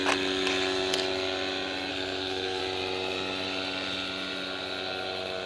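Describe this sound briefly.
Paramotor engine and propeller droning steadily at an even pitch.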